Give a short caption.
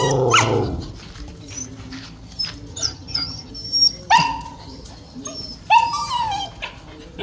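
A dog barking.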